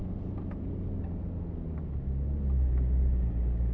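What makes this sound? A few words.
4WD engine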